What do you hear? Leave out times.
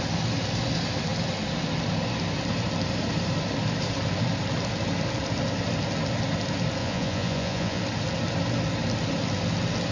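Chicken skins at a rolling boil in a large stainless-steel pot: a steady bubbling hiss.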